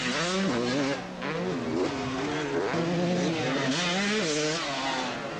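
Motocross bikes racing on a dirt track, engines revving up and falling back over and over as riders work the throttle and shift, with more than one bike heard at once.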